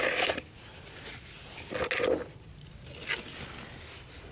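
Brief handling noises as masonry filler is worked from a bucket onto a concrete post: a short scrape at the start, a sharp knock about two seconds in, and a softer tap a second later.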